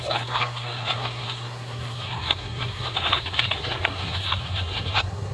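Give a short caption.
MARC commuter train's diesel locomotive approaching.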